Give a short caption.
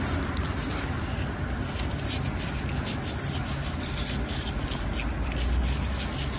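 Toothbrush bristles scrubbing a cat's teeth.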